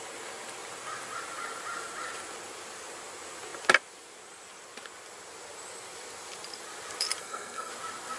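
Honey bees buzzing steadily around an open Langstroth hive, with a single sharp knock about three and a half seconds in and a fainter click near the end.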